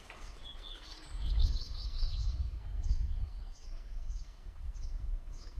Piazza Antonio Gramsci, Serra De Conti AN, Italia - Ambience at lunch time
At lunch time, people talking in the square, birds, ambience.
Recorded with a Zoom H1n.
Serra De Conti AN, Italy, 26 May 2018